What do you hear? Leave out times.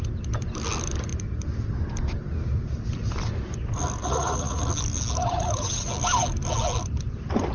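Spinning reel being cranked under the load of a hooked, fighting fish: steady gear whirring with many small clicks.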